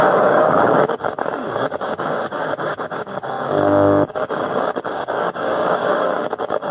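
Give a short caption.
Si4732-based ATS25X1 shortwave receiver's speaker hissing with AM static while it is tuned across the 25-metre band near 11.7 MHz. The noise cuts out briefly again and again as the dial steps.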